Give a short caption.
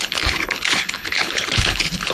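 Foil wrapper of a 2022 Donruss Elite football value pack being torn open and crinkled by hand, a run of irregular crackles and rips.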